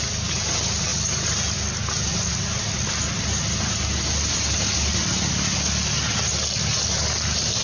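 A steady low rumble with an even hiss over it, growing a little louder about halfway through.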